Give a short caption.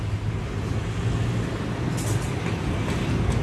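Steady low background hum and rumble.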